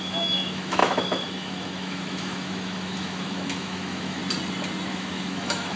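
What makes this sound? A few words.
griddle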